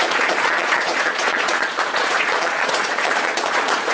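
Congregation applauding: many people clapping together in a dense, steady patter.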